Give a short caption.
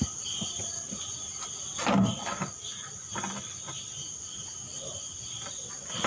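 Crickets chirring steadily at a high pitch.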